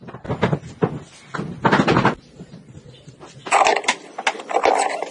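Small hardwood blocks being handled and knocked against each other and a wooden workbench, in several short clusters of knocks and scrapes. Two sharp clicks stand out, about three and a half and four and a half seconds in, the second the loudest.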